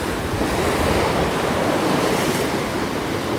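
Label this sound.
ocean waves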